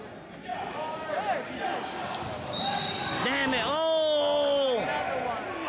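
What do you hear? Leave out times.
A basketball game echoing in a large gym: the ball bouncing on the hardwood court under voices calling out.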